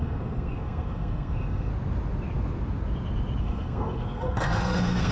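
Steady low outdoor background noise with a few faint bird chirps. About four and a half seconds in, the GePRC CineLog 35 FPV drone's brushless motors start up with a sudden, louder, steady whine as they spin at idle before take-off.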